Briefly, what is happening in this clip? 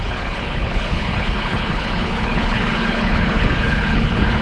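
Steady rolling noise from a bicycle ride: tyres on a path with low wind rumble on the microphone.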